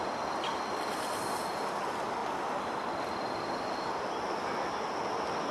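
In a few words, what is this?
insect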